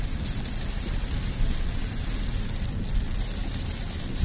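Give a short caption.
Heavy rain hissing steadily on a car's roof and windshield, over the low rumble of the car driving on the flooded road.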